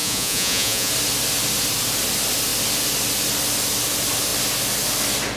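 Steady hiss of background noise with a faint low hum underneath; no distinct tool clicks or knocks stand out. The hiss thins out near the end.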